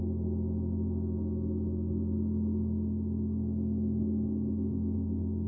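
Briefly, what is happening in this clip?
A gong ringing on and on in a dense, steady wash of many overlapping tones.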